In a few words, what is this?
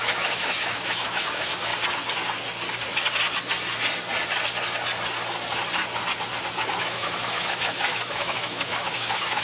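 air blow gun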